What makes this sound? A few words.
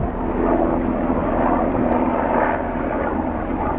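engine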